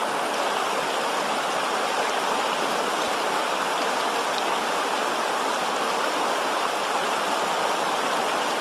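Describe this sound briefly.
Shallow, rocky mountain river rushing over stones: a steady, even rush of running water.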